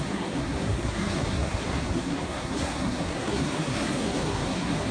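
Ocean surf breaking and washing up the beach, with wind buffeting the microphone as a low, uneven rumble.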